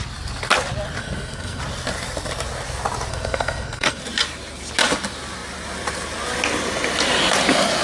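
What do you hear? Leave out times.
Skateboard on concrete: wheels rolling with a low rumble, and several sharp clacks of the board hitting the ground.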